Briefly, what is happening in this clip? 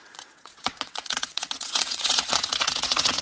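A large old-growth conifer going over after felling: a few separate cracks of breaking wood.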